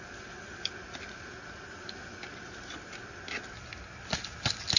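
A small plastic plant pot being handled and tipped by gloved hands while a plant's root ball is worked loose into soil: soft rustling and scraping, then three sharp knocks near the end, over a faint steady hum.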